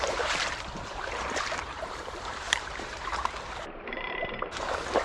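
Shallow stream water running over a gravel bed, a steady rushing wash, with wind rumbling on the microphone.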